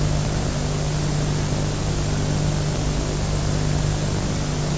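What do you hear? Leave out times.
Steady hiss with a low electrical hum under it, and no speech.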